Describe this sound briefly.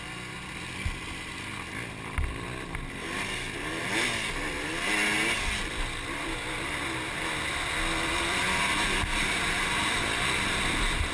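Honda sport quad's engine revving up and down while riding, its pitch rising and falling repeatedly, with wind rushing over the helmet-mounted microphone and a few short knocks from the machine over rough ground.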